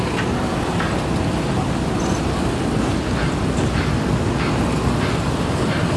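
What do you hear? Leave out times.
Matador ME210LC-1 hydraulic excavator's diesel engine running steadily under load as it digs out a trench.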